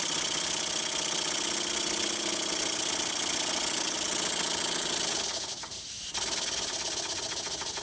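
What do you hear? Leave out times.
Model twin-cylinder double-acting oscillating engine running on compressed air: a fast, even hissing chuff of exhaust air.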